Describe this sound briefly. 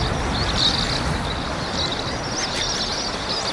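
Seaside ambience: a soft, steady wash of sea and wind that swells a little now and then, under constant high-pitched chirping.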